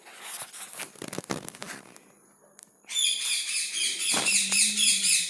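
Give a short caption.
Soft handling and rustling noises.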